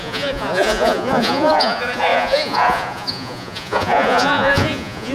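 Basketball bouncing on a hard court, with sharp knocks of the ball amid players' shouts and calls during play.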